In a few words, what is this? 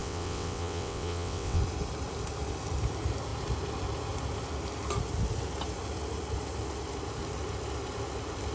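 frying food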